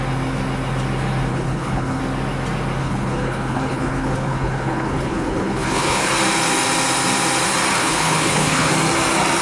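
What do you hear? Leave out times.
Case IH STX485 Quadtrac's diesel engine idling at about 870 rpm, heard as a steady low hum inside the cab.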